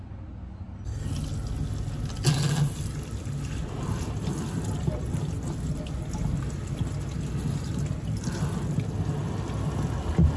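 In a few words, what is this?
water tap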